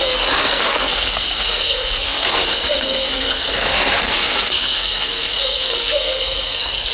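Forest ambience: a steady, high-pitched insect drone with short low notes repeating every second or so and scattered soft clicks and rustles.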